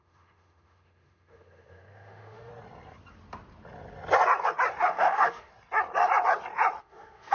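Dogs squaring off with a low growl that builds from about one and a half seconds in, then breaking into loud, rapid barking: two quick volleys and one last bark near the end.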